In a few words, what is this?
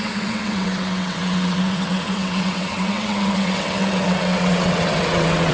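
tractor engine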